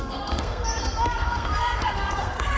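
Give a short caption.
Basketball game in a gym: a basketball bouncing on the hardwood floor and voices calling out on the court.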